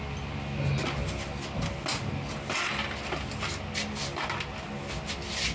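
Broom bristles sweeping across a bare concrete floor: a handful of short, scratchy swishes, over a faint steady hum.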